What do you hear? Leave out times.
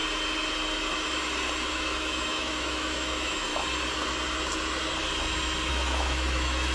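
Electric blender puréeing spinach leaves with milk.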